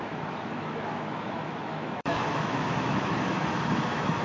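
Steady city-street traffic noise. There is a sudden break about halfway through, after which the noise is louder.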